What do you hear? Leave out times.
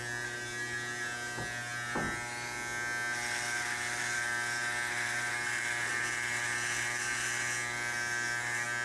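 Corded electric hair clippers buzzing steadily as they cut through hair on a man's head.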